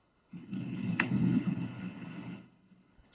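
Soft rustling and handling noise picked up by a video-call microphone for about two seconds, with one sharp click in the middle.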